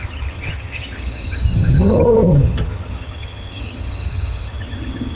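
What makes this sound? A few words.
lion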